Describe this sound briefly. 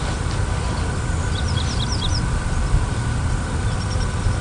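Outdoor ambience with a wild bird singing.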